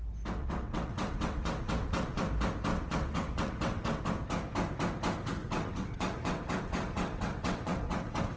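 Rapid, evenly paced knocking, about five sharp strikes a second, starting about half a second in and stopping just before the end, with a brief break partway through.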